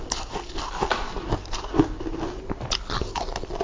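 Crunching and chewing on a frozen sweet ice ball, with irregular sharp cracks as the ice breaks between the teeth.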